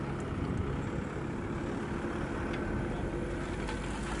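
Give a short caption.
Steady outdoor hubbub of idling vehicles and people.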